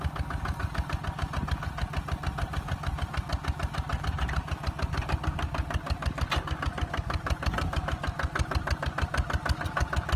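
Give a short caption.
Kubota ZT 155 DI single-cylinder diesel on a two-wheel walking tractor, chugging steadily under load as it pulls a disc plough through the soil.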